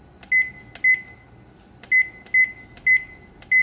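Zojirushi NL-BT05 rice cooker's control panel beeping six times as its menu is stepped through button press by button press. Each beep is short and high-pitched, with a small click at its start, coming about every half second with one longer pause near the middle.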